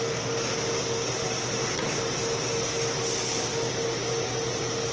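Large-format inkjet printer running with a steady fan-like whir and a faint pulsing tone. A single sharp click comes about two seconds in as its front cover is unlatched and lifted.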